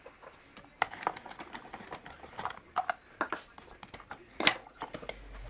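Plastic and metal parts of a hand-cranked rotary drum slicer clicking and clattering as it is handled and its steel slicing drum is pulled out. The clicks come in a loose string, the sharpest about four seconds in.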